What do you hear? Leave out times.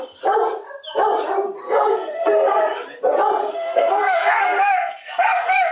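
A Rottweiler whining and howling in wavering cries that rise and fall in pitch, typical of a dog held in a mating tie.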